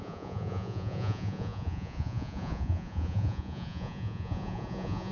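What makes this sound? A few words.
motorcycle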